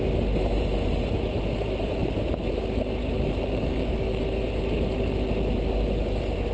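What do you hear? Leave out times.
Adventure motorcycle's engine running at a steady pace while riding a dirt road, its note drifting only slightly, over a constant low rumble.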